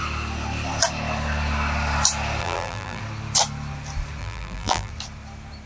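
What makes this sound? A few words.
knocks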